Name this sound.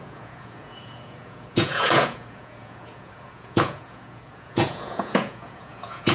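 press machine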